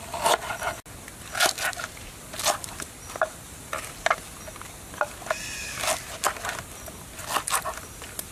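Knife chopping on a wooden cutting board, cutting through garlic, ginger root and lemongrass: single sharp knocks roughly once a second.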